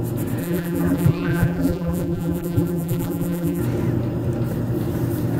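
Colored pencil shading on paper: quick, rapid back-and-forth scratching strokes, faint over a steady low background hum.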